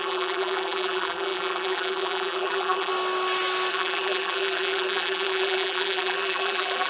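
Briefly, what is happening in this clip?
Cordless stick vacuum cleaner running from a wired-in hobby lithium battery, its motor giving a loud steady whine over a rush of suction while going over carpet.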